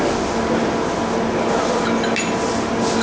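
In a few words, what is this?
metal tool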